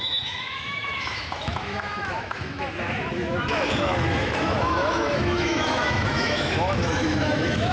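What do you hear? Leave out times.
Live game sound in a gym: a basketball dribbled on a hardwood court, with sneakers squeaking and players' and spectators' voices echoing around the hall.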